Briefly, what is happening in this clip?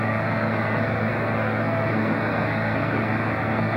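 InterCity 125 Class 43 power car's Paxman Valenta diesel engine idling with a steady low hum.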